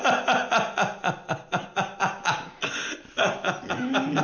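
Men laughing hard in quick repeated pulses, about five a second, each dropping in pitch. The laughter dips briefly about halfway through, picks up again, and ends in a longer held voiced sound.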